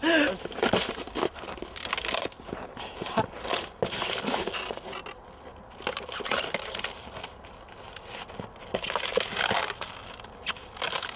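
Packed snow crunching in irregular bursts underfoot as a snowboarder moves about and handles his board on it.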